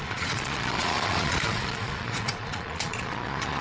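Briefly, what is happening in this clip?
Rocker power switch of a Triton TRJ001 router clicked several times while the router stays dead, with no motor run-up: the owner puts this down to a failed speed controller. A steady low hum runs underneath, with some soft rustling between the clicks.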